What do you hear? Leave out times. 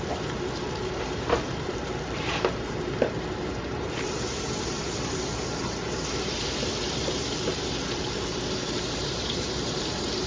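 Butter and pancake batter sizzling steadily in a hot nonstick frying pan.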